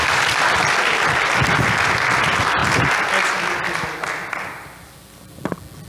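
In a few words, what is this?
applause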